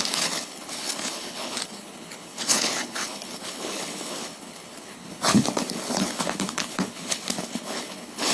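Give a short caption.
Rustling and scraping of a cloth bedspread as a fabric toy mouse is dragged over it, coming in bursts.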